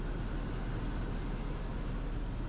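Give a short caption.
Airbus H130 helicopter in flight, heard from inside the cabin: a loud, steady drone of the main rotor and turbine.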